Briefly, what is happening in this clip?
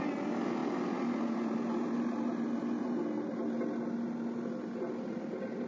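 Diesel engine of a Case single-drum road roller running steadily as the roller drives past and away over the gravel road base, slowly fading.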